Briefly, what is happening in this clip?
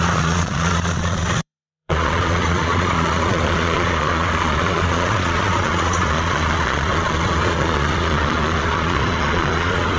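Twin turbofan engines of a Boeing 767-300 freighter running at taxi power, a steady rumble and hiss with a low hum.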